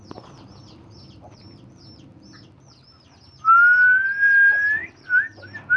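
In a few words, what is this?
whistle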